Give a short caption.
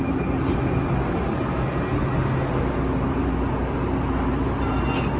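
Valley Metro light rail train standing at a platform, humming steadily with a low drone and a few constant high whining tones.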